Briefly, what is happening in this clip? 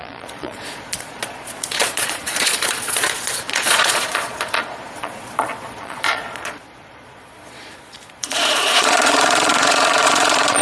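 A small power tool's motor running in two bursts.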